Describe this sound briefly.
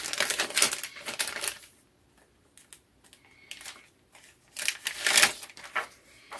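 Clear plastic zip-top bags crinkling and being pulled open while transfer sheets are taken out.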